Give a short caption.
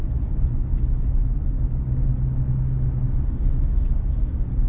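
A car driving on city streets: a steady low rumble of road and engine noise, with a faint engine hum that rises and fades now and then and a few light clicks.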